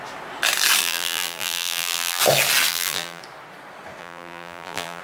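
Crinkling and rustling of a printed edible sheet and its plastic backing as cut-away white strips are peeled off by hand. The rustling is loudest for about two and a half seconds starting about half a second in, then settles to a few soft handling sounds.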